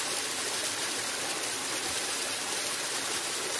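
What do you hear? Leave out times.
Steady rush of running water, an even hiss without pauses.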